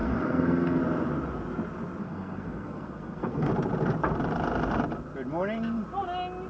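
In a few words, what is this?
car engine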